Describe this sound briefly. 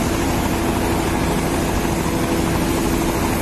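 Bell 206 helicopter running steadily: its turboshaft engine and two-bladed rotor, with a thin high-pitched turbine whine over a low engine drone, holding the same level throughout.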